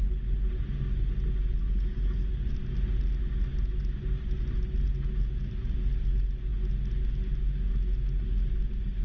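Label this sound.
airplane engine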